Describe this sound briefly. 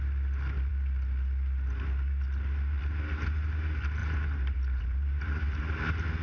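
Arctic Cat snowmobile engine running under way on the trail, a steady low drone whose note rises and falls a few times with the throttle.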